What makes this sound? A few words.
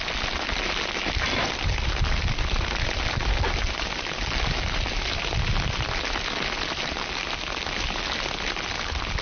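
rain and wind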